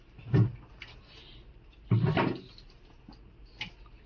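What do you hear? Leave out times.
Pug puppy whining in four short cries, the last one falling in pitch.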